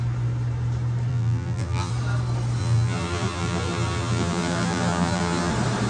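Semi truck's diesel engine running with a steady low hum, and a couple of faint clicks.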